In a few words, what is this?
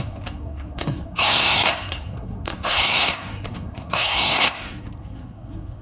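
power drill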